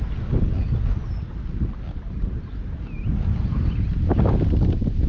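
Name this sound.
wind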